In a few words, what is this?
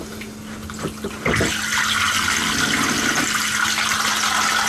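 water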